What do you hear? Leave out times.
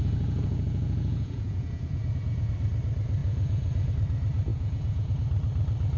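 Harley-Davidson V-twin motorcycle engine running close up as the bike rolls along at low speed, a steady low pulsing.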